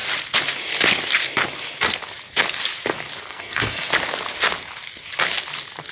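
Footsteps crunching through dry grass and leaf litter at about two steps a second, with one sharper crunch near the middle.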